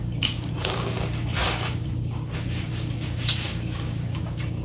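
Boiled crawfish being peeled by hand: soft, scattered crackles and wet squishes of shell breaking and pulling apart, over a faint steady low hum.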